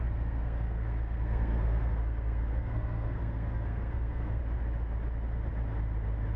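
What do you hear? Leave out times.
Cessna 150's four-cylinder Continental O-200 engine and propeller droning steadily, heard inside the small cabin.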